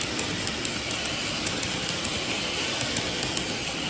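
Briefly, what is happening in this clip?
N-gauge KATO EF58 electric locomotive and old-style passenger coaches running on model track.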